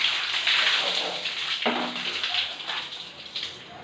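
Water poured from a plastic dipper over a person's head and body, splashing down onto a concrete floor. The splashing starts suddenly, is loudest for the first two seconds, then thins out toward the end.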